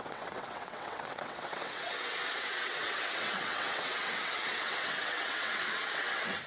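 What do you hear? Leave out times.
Steady rain hiss.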